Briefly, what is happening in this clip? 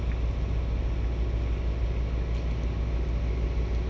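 Fishing boat's engine running with a steady low drone under wind and water noise.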